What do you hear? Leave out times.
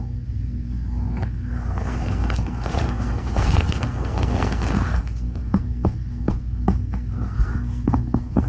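Brush bristles scratched and tapped close to the microphone: irregular scratchy strokes and clicks with a few longer swishes, over a steady low hum.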